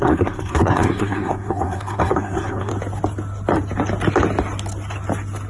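Leather saddle flap and girth straps being lifted and handled: irregular soft knocks, creaks and rustles, fewer near the end, over a steady low hum.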